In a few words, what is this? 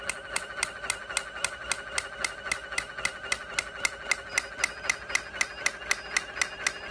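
hydraulic breaker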